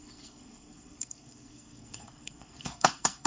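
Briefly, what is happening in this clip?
Hard plastic clicks and taps from a hippo dentist toy being handled.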